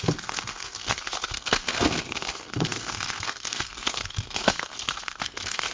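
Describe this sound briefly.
Trading card box packaging and pack wrappers being torn open and crinkled by hand. Dense crinkling.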